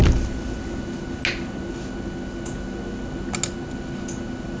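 Clicks at a computer desk: a dull thump just after the start, a sharp click about one and a half seconds in, and a few faint clicks near the middle and end, over a steady low hum.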